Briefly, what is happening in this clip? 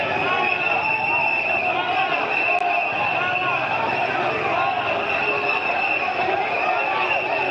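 A large crowd of street protesters shouting and chanting, many voices overlapping at a steady loud level. A steady high-pitched tone runs under the voices.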